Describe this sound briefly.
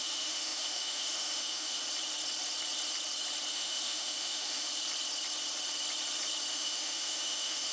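Chinese mini lathe running steadily at about 735 rpm with a constant whine, finish-turning the rod of a scrap fire poker.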